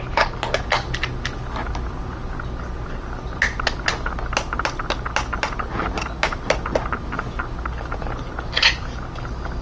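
Crosman Vigilante air pistol being handled: many short sharp clicks and knocks in scattered runs, with a longer, louder rattle about eight and a half seconds in.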